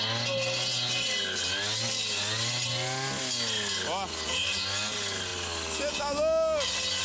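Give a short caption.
Two-stroke brushcutter engine running hard, its pitch dipping and recovering again and again as the blade bites into thick brush. The strained note comes from the thick stalks, not from the blade striking the soil.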